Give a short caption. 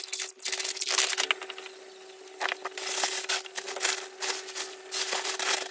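Crinkling and rustling of packaging being handled, in irregular bursts with small sharp clicks, over a faint steady hum.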